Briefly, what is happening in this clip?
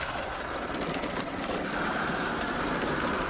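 Sur Ron X electric dirt bike being ridden downhill over rough ground: a steady mix of low rumble and wind on the microphone, with no speech.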